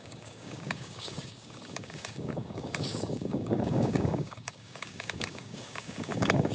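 Handling and movement noise: a nylon puffer jacket and a cloth rustling as hands are wiped, rubber boots stepping on grass, and wind buffeting the microphone in uneven gusts, loudest about three and a half seconds in and near the end.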